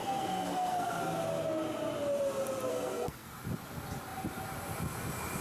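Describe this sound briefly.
Commuter electric train, a JR West 207 series, braking into the station.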